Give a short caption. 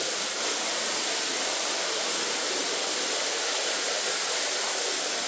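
Water spraying hard from a pressure washer onto a wet carpet.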